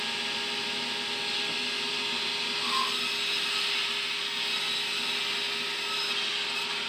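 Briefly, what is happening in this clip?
Sawmill vertical band saw running steadily, a constant machine hum with a hiss from the blade ripping a log of fibrous terap wood, a kind that dulls the saw quickly. A few brief knocks rise over it.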